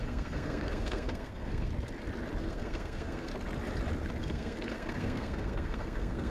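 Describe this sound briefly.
Mountain bike ridden fast down a dirt singletrack: steady rush of wind buffeting the microphone, with tyres running on dirt and many quick rattles and clicks from the bike over bumps.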